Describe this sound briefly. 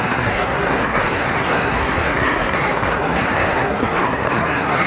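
Steady rush of wind over the microphone of a camera riding on a radio-controlled airplane in flight, mixed with the plane's propeller and motor.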